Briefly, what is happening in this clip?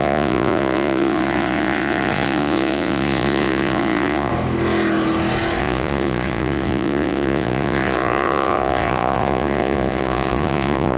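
V8 jet sprint boat engine running at high revs as the boat races through the course, the note rising and falling slightly through the turns.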